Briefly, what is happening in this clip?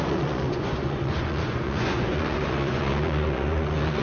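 Black Pearl monster truck's supercharged V8 revving hard.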